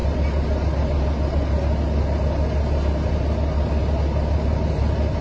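Diesel engine of a standing passenger train idling, a steady deep rumble.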